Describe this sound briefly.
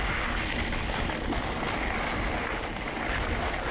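Wind buffeting the microphone: an uneven low rumble in gusts over a steady rushing noise.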